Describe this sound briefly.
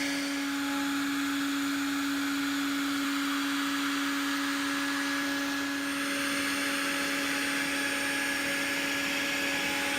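CNC router spindle running with a steady whine over an even hiss as the bit routs a carbon fibre sheet.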